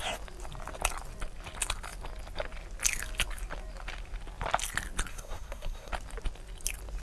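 Close-miked biting and chewing of a dark, rice-filled sausage: a steady run of wet mouth sounds and small sticky clicks, with fresh bites near the start and again near the end.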